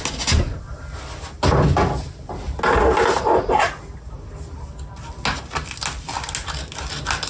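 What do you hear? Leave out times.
Close-up unboxing handling noise: a cardboard shipping box is opened, its flaps and sides rubbing and rustling. A wrapped parcel slides out, its wrapping crinkling, with clicks and knocks on the tabletop.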